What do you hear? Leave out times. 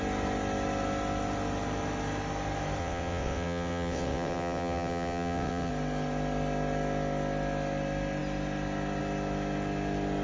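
Enshu E130 vertical machining center running: a steady machine hum made of many tones at once, some of the higher ones drifting slightly in pitch.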